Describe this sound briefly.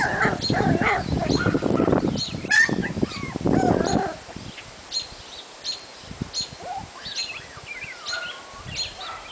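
Birds chirping.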